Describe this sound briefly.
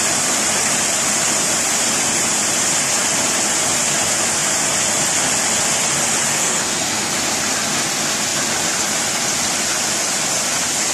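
Heavy rain pouring down on a garden, trees and bare ground: a loud, steady hiss.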